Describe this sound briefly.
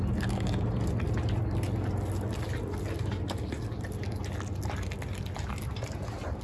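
A large dog chewing and gnawing a raw meaty leg bone: irregular wet smacking and small crunches as it works the meat. A low steady hum sits underneath and fades gradually.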